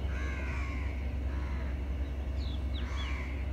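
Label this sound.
crow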